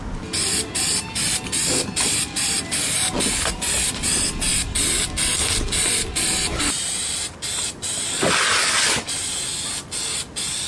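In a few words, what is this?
spray can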